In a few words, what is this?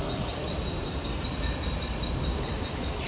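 insect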